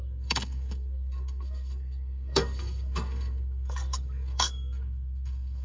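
Drinking glasses and a plastic tray being handled on a shelf: a handful of sharp knocks and clinks, the last loud one ringing briefly, over a steady low hum.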